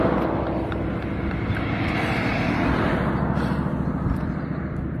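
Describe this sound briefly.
Street traffic.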